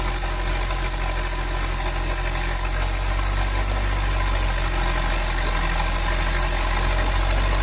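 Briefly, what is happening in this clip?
Farm tractor engine running hard as the tractor churns through deep paddy mud.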